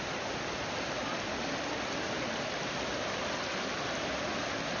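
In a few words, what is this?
waterfall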